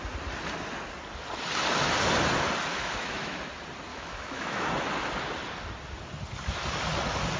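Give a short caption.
Small waves breaking and washing up a sandy beach.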